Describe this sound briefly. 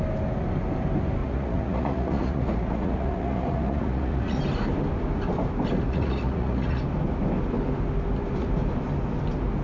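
Interior running sound of a Tobu 30000 series electric train's motor car.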